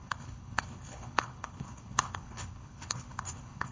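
Chalk writing on a chalkboard: quick, irregular taps and light scratches as letters are written, about three taps a second, faint overall.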